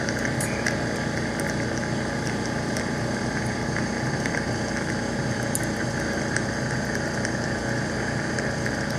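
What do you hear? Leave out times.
Dental surgical suction running steadily, a continuous hiss over a low hum, with a few short clicks.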